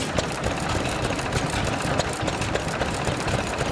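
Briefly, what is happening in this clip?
Several small vintage stationary engines running together: a steady, fast mechanical clatter of ticking and firing.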